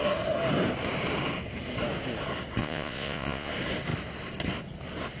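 Skis sliding over a Snowflex artificial slope surface, a steady hiss with several sharp clicks in the second half.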